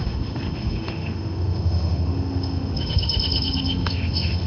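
Songbirds singing: a run of quick falling chirps, then a fast trill of about ten notes a little past halfway, with scattered single notes, over a steady low rumble.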